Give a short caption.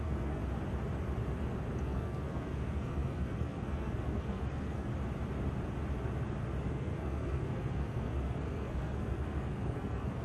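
Steady in-flight cabin noise of an Embraer 195-E2 heard from a window seat beside the wing: its Pratt & Whitney PW1900G geared turbofan and the airflow over the fuselage make a constant, deep drone.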